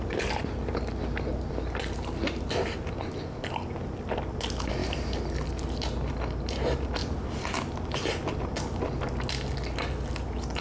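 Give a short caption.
Close-miked eating of crispy fried Buffalo chicken wings and pepperoni pizza: irregular crunching bites and wet chewing.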